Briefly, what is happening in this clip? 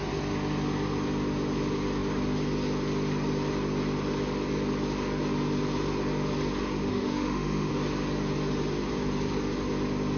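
Large wood hammer mill crusher running steadily: a constant hum of several steady tones under an even rushing noise.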